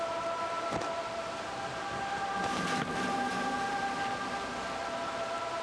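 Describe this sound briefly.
Dark ambient film-score drone.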